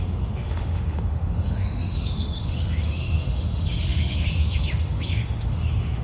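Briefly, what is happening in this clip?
Several songbirds singing and chirping.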